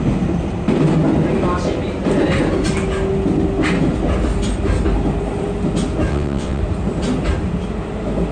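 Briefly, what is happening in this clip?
Running sound of a JR 313 series electric train on the Tokaido Line, heard on board: a steady hum over a rumble, with wheels clicking over rail joints.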